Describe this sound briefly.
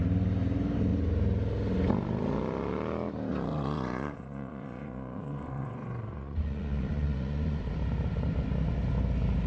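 Harley-Davidson bagger's Milwaukee-Eight 117 V-twin running through a D&D 2-into-1 exhaust as the motorcycle is ridden down the street.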